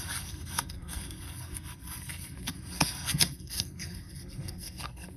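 A stack of trading cards handled and slid against one another in the hands, a soft papery rustle with a few light clicks of card edges about three seconds in.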